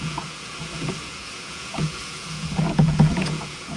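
Small waves lapping and knocking against a kayak hull, over a steady hiss of wind and water. The knocks come irregularly and are loudest in a run about three seconds in.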